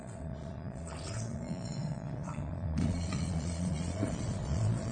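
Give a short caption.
A dish sponge scrubbing a stainless steel mug. There are a few knocks and clinks of the metal mug being handled.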